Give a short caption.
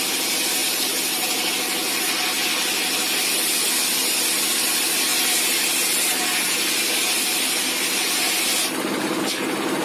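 Homemade table circular saw driven by a single-cylinder dompeng diesel engine.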